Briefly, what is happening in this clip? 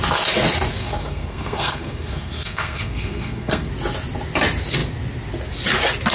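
Paper banknotes rustling as cash is handled over a plastic binder envelope.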